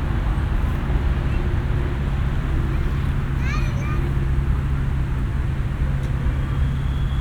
Montreal - Parc Jarry (cricket) - ground cricket in the trees
A ground cricket at Parc Jarry, in the trees along Blvd. St-Laurent.
Recorded for World Listening Day 2010.